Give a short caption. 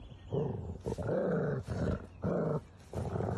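Dogs growling at each other in a play fight.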